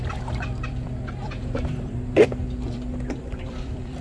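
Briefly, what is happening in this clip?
Ducks on the water.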